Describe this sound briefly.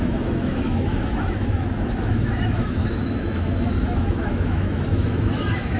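Busy street ambience: people talking as they walk by, over a steady low engine rumble.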